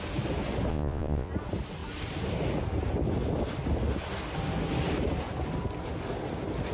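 Wind buffeting the microphone on a moving boat at sea, over the rush of waves and water along the hull.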